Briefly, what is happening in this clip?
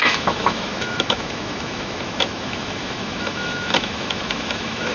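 Paper index cards being handled and swapped close to the microphone: scattered rustles and sharp taps and clicks.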